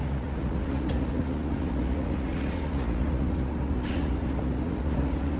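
A steady low machine hum runs throughout. Over it come a few brief, faint rubbing sounds of a paper towel wiping a plastic headlight lens.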